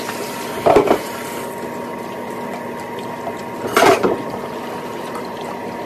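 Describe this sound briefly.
Tap water running into a kitchen sink while dishes are washed by hand, with dishes clinking and knocking against each other or the sink now and then, a handful of the knocks louder than the rest.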